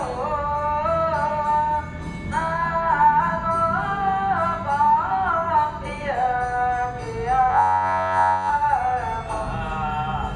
Wenhua Rd., Yingge Dist., New Taipei City - Traditional temple rituals
Traditional temple rituals, In the square in front of the temple
Zoom H4n XY+Rode NT4
New Taipei City, Taiwan